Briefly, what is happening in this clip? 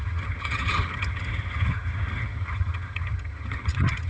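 Snow hissing and scraping under a rider's edges on a downhill run through fresh snow, heard through a helmet-mounted action camera, with irregular low thumps and a few sharp knocks throughout.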